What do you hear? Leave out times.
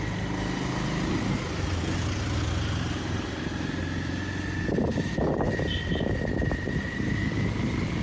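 Motorcycle engine running steadily on the move, heard from the bike itself.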